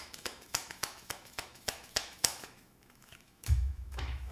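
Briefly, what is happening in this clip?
Tarot cards being handled and dealt from the deck.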